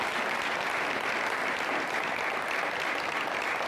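Audience applauding: a dense, steady crackle of many people clapping together.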